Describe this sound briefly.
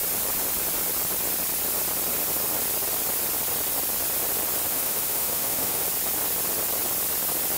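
Steady static-like hiss, even in level and unchanging throughout, with no clear blender motor or handling sounds standing out.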